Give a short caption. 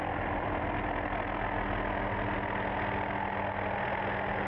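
An engine idling steadily close by, its pitch drifting slightly up and down.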